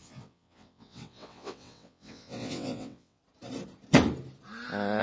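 Wooden latch bar on a rebar gate being worked by hand, with light scraping and rattling against the metal, then one sharp knock about three and a half seconds in. A short wavering animal call follows near the end.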